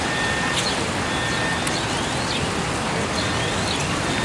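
Steady hiss of rain falling on floodwater, with birds chirping over it: a few short whistles and a couple of rising calls.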